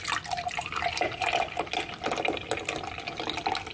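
Milk pouring from a carton into a NutriBullet blender cup, with irregular gurgling and splashing.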